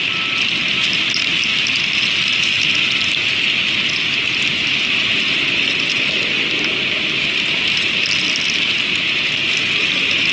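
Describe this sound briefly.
Freezing rain falling steadily, a constant hiss with many small ticks of ice striking.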